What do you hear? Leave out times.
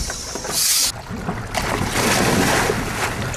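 Scuba divers in dry suits entering the sea from a dive boat.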